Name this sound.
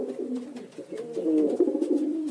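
pigeon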